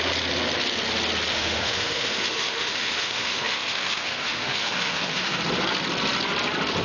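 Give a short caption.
B-25 Mitchell bomber flying overhead, its two Wright R-2600 radial engines droning.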